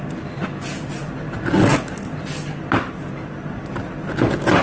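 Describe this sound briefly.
Kitchen knife slicing fresh ginger on a plastic cutting board.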